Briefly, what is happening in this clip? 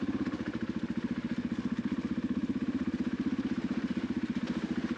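KTM 500 EXC dirt bike's single-cylinder four-stroke engine running at low, steady revs.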